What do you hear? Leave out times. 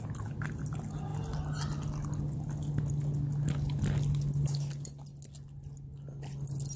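Husky chewing and biting food close to the microphone, with short clicks of teeth and jaws.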